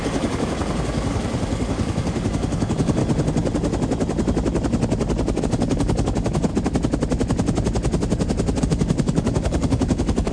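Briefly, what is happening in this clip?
A motor with a rapid chopping beat, growing steadily louder as it approaches, with a gliding whine part way through.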